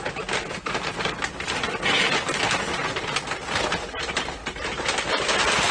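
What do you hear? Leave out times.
Weber charcoal briquettes poured from their bag into a charcoal ring in a kettle grill, clattering and rattling against each other.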